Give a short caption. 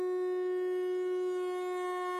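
One long, steady note blown on a horn-like wind instrument, rich in overtones and held at a single pitch.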